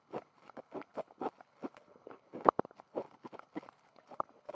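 Footsteps of a toddler and an adult walking on a paved path: a scatter of light, irregular taps, with a few sharper clicks a little after two and a half seconds in.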